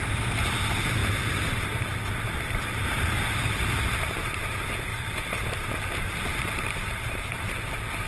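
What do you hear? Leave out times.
Steady wind rushing over a helmet camera's microphone during a parachute descent under an open canopy.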